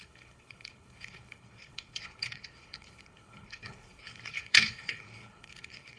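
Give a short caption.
Hard plastic parts of a Transformers Megatron figure and its DX9 add-on being handled and pressed together.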